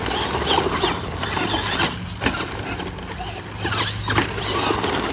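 Traxxas Slash 2WD RC truck's electric motor and gearing whining, with the pitch sweeping up and down again and again as the throttle is worked through the laps.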